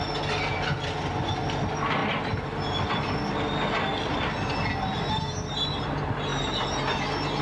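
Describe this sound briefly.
Heavy diesel earth-moving machine running steadily, with a low engine drone and repeated metal clanks and high-pitched metal squeals throughout.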